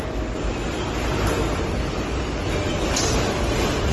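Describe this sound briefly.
Inside a running R142A subway car: a steady rumble of wheels on rail and motor noise, slowly growing louder.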